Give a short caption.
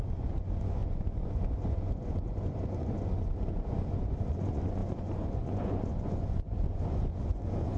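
2006 Yamaha FJR1300's inline-four engine running steadily under way, a constant low drone mixed with wind rushing over the microphone.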